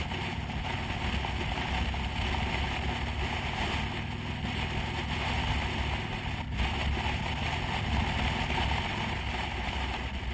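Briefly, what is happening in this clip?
Motorcycle engine running at cruising speed, with wind rush over the rider's microphone.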